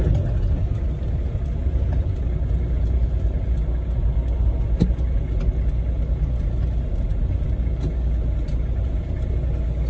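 Steady low rumble of a car's engine and road noise heard from inside the cabin while driving slowly, with a single sharp click about halfway through.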